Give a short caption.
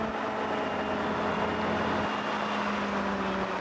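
1948 Willys Jeep's engine running as it drives along a gravel trail.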